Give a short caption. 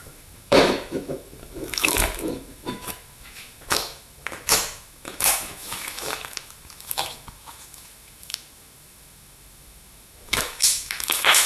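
Hands squeezing, kneading and stretching a large mass of glossy slime, making wet squelches and many short sharp clicks and pops in bursts.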